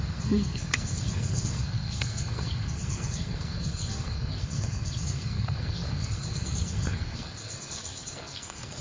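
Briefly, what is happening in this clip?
Insects chirping in a field: repeated trains of fast, high-pitched pulses over a steady high whine, with a faint low rumble underneath.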